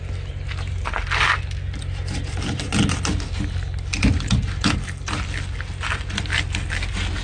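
Fillet knife cutting and scraping along a blue cod's frame and skin: a run of small irregular crackly clicks and scrapes, with a sharper scrape about a second in.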